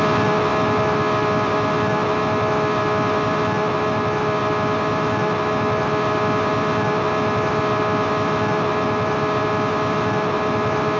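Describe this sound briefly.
1960s open-wheel race car's engine heard from on board at high revs.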